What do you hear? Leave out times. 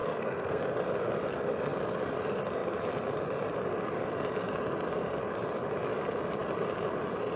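Gas burner of a metal-melting furnace running flat out with a constant, even rushing noise, firing a crucible of aluminum scrap.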